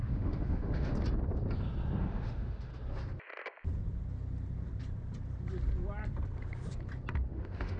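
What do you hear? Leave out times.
Wind buffeting the microphone on an open boat deck, over a steady wash of sea and boat noise, with scattered sharp clicks.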